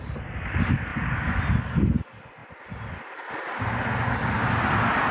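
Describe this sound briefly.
Road traffic.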